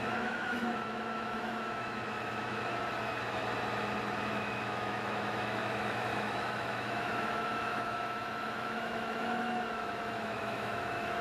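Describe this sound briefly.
Bucket truck's engine running with the PTO engaged, driving the hydraulic pump in a steady whine as the aerial boom is lowered.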